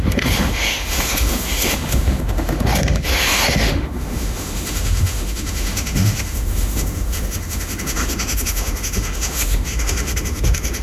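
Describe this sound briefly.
A metal callus scraper and a steel foot file scraping dry, flaking callus off a heel: a rough, repeated scratching, with a few louder strokes standing out.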